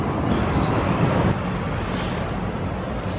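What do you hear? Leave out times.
Juvenile Japanese sparrowhawk calling in runs of high, rapidly repeated notes.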